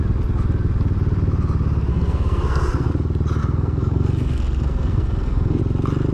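Motorcycle engine running steadily at low revs while being ridden, with a few brief knocks and rattles.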